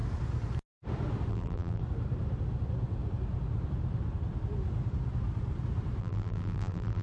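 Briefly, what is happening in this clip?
Yamaha Mio scooter ridden at road speed: a steady low engine rumble with road noise.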